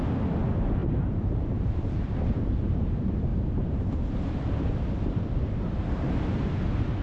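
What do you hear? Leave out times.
Sea surf breaking and washing up concrete sea-wall steps, a steady rushing with slow surges, under strong wind buffeting the microphone.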